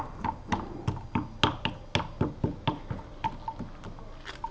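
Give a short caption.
Fibreglass laminating roller being worked back and forth over resin-wet glass mat, a rapid irregular run of sharp clicks and squelches as the laminate is rolled out to remove trapped air.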